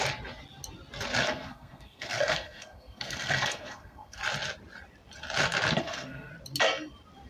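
Red amaranth stalks being sliced against a bonti, a curved blade fixed upright on a floor base, with a crisp cutting stroke about once a second. A sharper snap about six and a half seconds in is the loudest.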